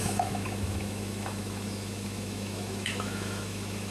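Dark ale being poured from a bottle into a glass: a faint, steady liquid pour. There is a short click about three seconds in.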